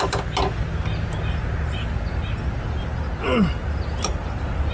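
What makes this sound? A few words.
hand tools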